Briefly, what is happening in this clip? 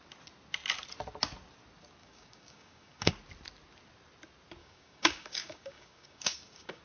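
Hatchet splitting kindling on a log.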